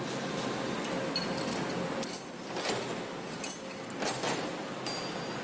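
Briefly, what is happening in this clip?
Industrial horizontal band saw running steadily as it cuts through railroad track.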